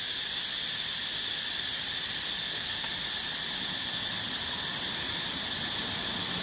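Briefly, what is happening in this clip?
Steady forest insect chorus.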